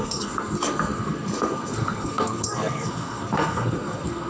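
Wooden spatula stirring chopped spring onions in a nonstick frying pan, giving light, irregular taps and scrapes against the pan.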